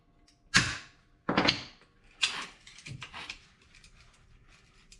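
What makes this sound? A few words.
angle grinder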